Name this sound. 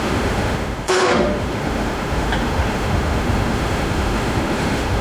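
hammer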